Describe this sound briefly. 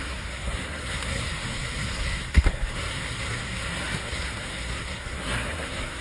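Wind buffeting a head-mounted GoPro's microphone over water rushing and splashing against a windsurf board sailing through chop, with an occasional sharp slap.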